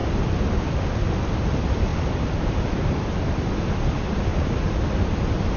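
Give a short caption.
Waterfall with water rushing steadily over an ice-covered face: a dense, even rush of falling water.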